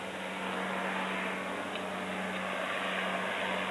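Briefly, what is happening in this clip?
A steady, low engine hum over a hiss of background noise, slowly growing louder.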